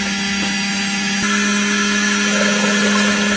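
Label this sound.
cream separator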